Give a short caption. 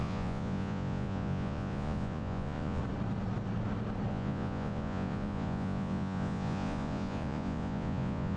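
Car driving at highway speed, heard from inside the cabin: steady road and tyre noise with a low engine drone.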